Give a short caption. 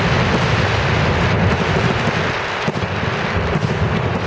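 Grucci aerial fireworks display with shells bursting in quick succession: a continuous barrage of overlapping booms and many sharp reports.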